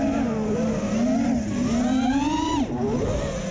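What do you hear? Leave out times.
A 5-inch FPV freestyle quadcopter's TBS Silk brushless motors and three-blade props whine.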